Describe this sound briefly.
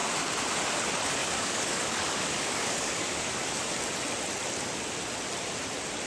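Fast, shallow river rushing over boulders and rapids.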